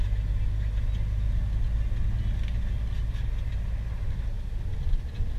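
Scania truck's engine and drivetrain heard from inside the cab: a steady low rumble with a few faint light ticks and rattles.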